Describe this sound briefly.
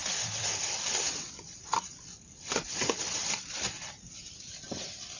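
Rustling and handling of camping gear.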